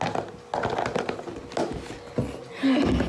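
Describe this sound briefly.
Plastic slime containers handled on a wooden tabletop: scattered light taps and clicks.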